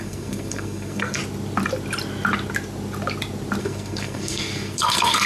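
Lemon juice dripping faintly from a bottle into a plastic measuring cup, then about four and a half seconds in poured from the cup in a stream, splashing into a bowl of soy sauce for about a second.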